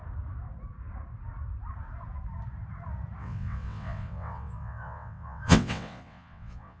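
One shotgun shot about five and a half seconds in, the loudest sound by far, with a second sharp crack right behind it. Before it, a steady low rumble.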